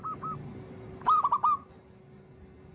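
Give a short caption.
Zebra dove (perkutut) singing.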